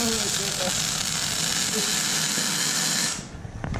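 Electric arc welding on steel: a steady, loud crackling hiss that cuts off suddenly about three seconds in as the welder stops.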